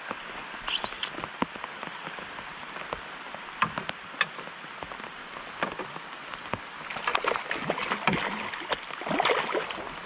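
Steady rain falling on the river surface, a hiss with many small drop ticks. From about seven and a half seconds in, a hooked trout thrashes and splashes at the surface beside the boat as it comes to the net, in louder irregular surges.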